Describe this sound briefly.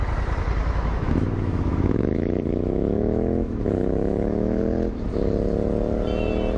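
Motorcycle engine accelerating through the gears.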